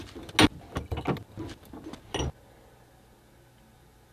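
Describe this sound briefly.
A hand engraving tool scratching runes into a blue-coated metal tube.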